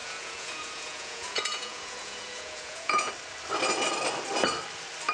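Meat chunks sizzling as they brown in a hot nonstick pot, with several sharp clinks and scrapes as the utensils strike and stir against the pan, about five of them in the second half.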